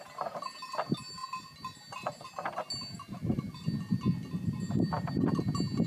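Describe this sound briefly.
A grazing flock of sheep bleating again and again, with the animals' neck bells ringing and clanking throughout.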